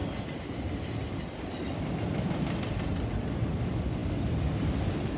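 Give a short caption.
Freight cars of a CSX train rolling past close by with a steady rumble.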